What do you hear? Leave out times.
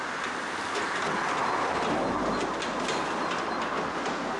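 Tracked excavator working, its engine and hydraulics running steadily while the bucket digs through stony spoil with scattered sharp clanks.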